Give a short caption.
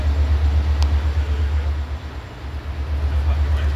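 Low, steady rumble of a diesel locomotive engine running.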